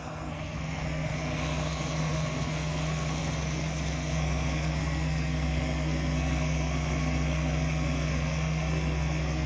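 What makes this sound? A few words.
combine engine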